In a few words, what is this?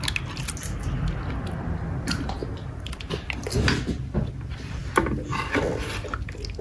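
spoon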